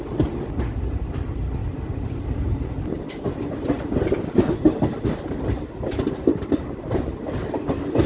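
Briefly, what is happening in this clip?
Passenger train running along the line, its wheels clattering over the rail joints with many short sharp clicks over a steady rumble.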